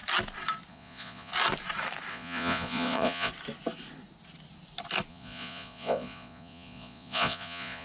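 Light knocks and taps of a metal speed square and marker being set against and handled on a wooden beam, five or so spaced a second or two apart. Under them runs a steady high chirring of insects.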